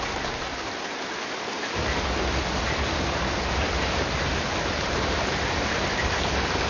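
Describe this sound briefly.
Steady rain falling, with scattered drip-like ticks.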